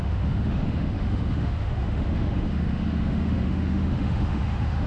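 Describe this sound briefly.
Harley-Davidson V-twin motorcycle engine under way, with wind rushing past.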